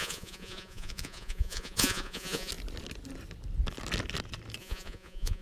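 Clear plastic zip-top bag of soft-plastic fishing baits crinkling and rustling in quick, irregular crackles as hands handle and open it.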